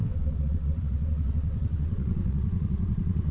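2022 CFMOTO UForce 1000 side-by-side's V-twin engine running, heard from inside the cab. About half a second in, the engine eases off from a steady higher note and settles into a lower, pulsing run as the machine moves down a rough dirt trail.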